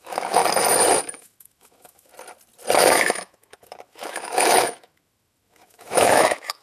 Sound effects > Objects / House appliances
Moving a nail box Recorded with Zoom H2n , edited with RX